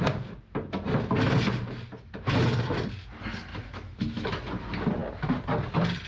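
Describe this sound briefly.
Wooden drawer unit on metal drawer runners being worked loose, slid and lifted out of an SUV's cargo bay: irregular knocks, bumps and scraping of wood and metal, over a low steady hum.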